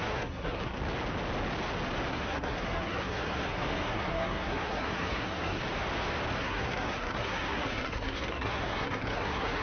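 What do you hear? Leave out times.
Heavy wind rushing over the microphone on a moving motorcycle, with the motorcycle's running and road noise underneath.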